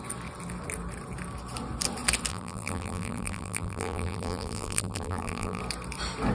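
Prairie dog nibbling and chewing a cabbage leaf: many small crisp crunching clicks, with two louder bumps near the end.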